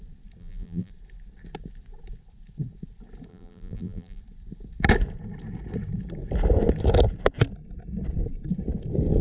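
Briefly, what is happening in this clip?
Underwater coral-reef sound heard through a camera housing: a steady crackle of small clicks, typical of snapping shrimp, over a low rumble.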